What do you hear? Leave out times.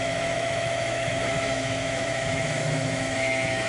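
Small electric pump on an HHO electrolysis cell running with a steady whine and hum while it is still not primed, lagging and barely moving the liquid.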